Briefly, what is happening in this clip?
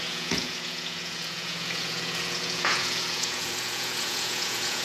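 A pan of sliced mushrooms in a tomato-and-onion broth bubbling and sizzling steadily, simmering uncovered so the broth cooks down.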